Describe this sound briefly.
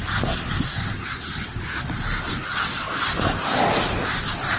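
Cloth duster rubbing across a whiteboard, wiping off marker writing in repeated scrubbing strokes.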